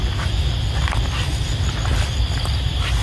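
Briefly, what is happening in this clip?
Outdoor ambience: a steady high-pitched insect chorus over a low rumble, broken by scattered sharp clicks and snaps.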